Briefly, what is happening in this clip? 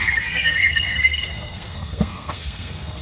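Newborn macaque crying faintly.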